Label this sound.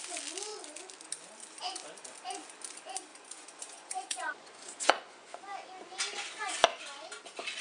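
vegetable peeler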